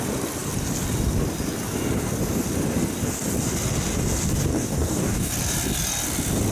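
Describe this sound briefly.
Strong wind buffeting the microphone of a camera on a moving bicycle, a continuous uneven rumble, over a hiss of bicycle tyres rolling on gravel.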